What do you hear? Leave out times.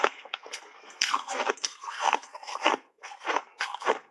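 Hard block ice being bitten and chewed close to the microphone: many sharp, irregular crunches in quick succession.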